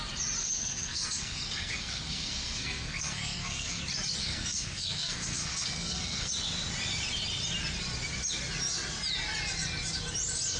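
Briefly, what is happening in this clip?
Many contest songbirds chirping and whistling over one another in a dense chorus.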